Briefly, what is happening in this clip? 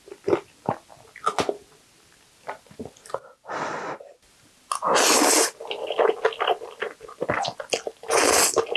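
Close-up mouth sounds of someone eating jjajang ramen noodles: wet chewing clicks throughout, broken by a few louder slurps of noodles.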